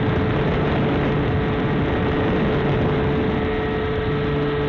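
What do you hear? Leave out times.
Large RC model airplane's engine and propeller heard from a wing-mounted camera, running steadily at high throttle with wind rushing over the microphone.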